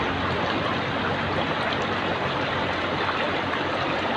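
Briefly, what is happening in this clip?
Stream water flowing steadily over and around rocks, an even rushing wash with no breaks.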